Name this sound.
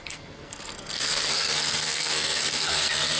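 impact wrench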